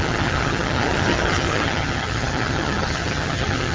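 Small surf breaking and washing up onto a sandy beach, a steady rush of water, with wind buffeting the microphone.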